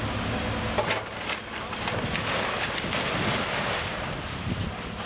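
Hydraulic demolition excavator's diesel engine running with a low steady drone, then from about a second in, brick and timber debris crumbling and falling from the wall with a dense run of cracks and clatters.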